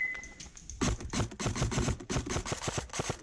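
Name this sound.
airsoft gun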